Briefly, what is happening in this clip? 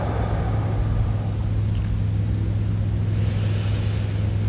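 A steady low, engine-like hum.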